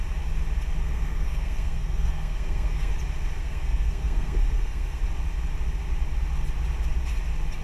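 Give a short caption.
Steady low rumble of the fishing boat's engine running while trolling, with a few light clicks and knocks of tackle being handled.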